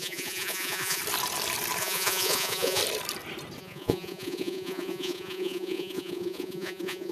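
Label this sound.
pouring water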